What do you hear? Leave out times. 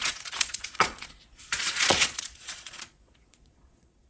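Kitchen knife sawing through a sesame-seed-coated roll of chewy halwa on wax paper.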